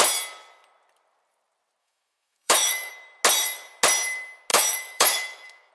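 Smith & Wesson M&P40 Compact .40-calibre pistol firing: a shot at the very start and another half a second later, then after a pause of about two and a half seconds five more shots about two-thirds of a second apart, each a sharp crack with a short ringing tail.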